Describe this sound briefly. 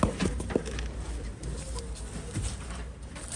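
Doves cooing repeatedly in the background.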